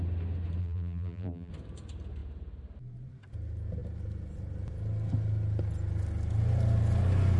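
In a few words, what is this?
vehicle engine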